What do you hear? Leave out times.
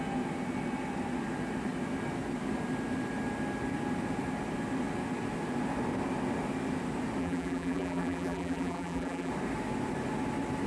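Hankyu 7000 series electric train car running at speed, heard from inside the car above a bogie: steady rumbling wheel and track noise with a steady motor whine over it.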